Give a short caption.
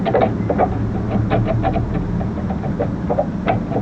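Screwdriver scraping and picking carbon out of the cooling ports of a British Seagull two-stroke outboard's cast cylinder block: a run of short, irregular scratches and clicks.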